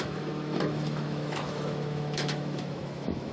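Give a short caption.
A few short, sharp clicks and taps of a pickup's fuel filler door being worked loose by hand, over a steady low hum.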